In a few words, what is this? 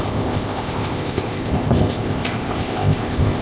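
train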